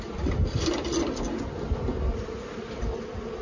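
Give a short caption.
Honeybees buzzing steadily around an open hive.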